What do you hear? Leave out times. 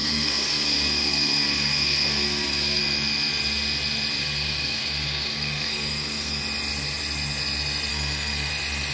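Ryobi cordless dual-action polisher running steadily with a motor whine as it works polish into a car's paint.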